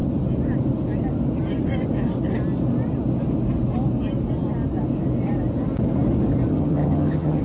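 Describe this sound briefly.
Steady cabin roar of a Boeing 737 airliner in flight, heard from a window seat.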